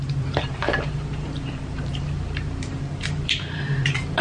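Cooked Dungeness crab being pulled apart by hand and eaten: scattered sharp clicks and crackles of shell, with chewing between and a louder burst of noise near the end.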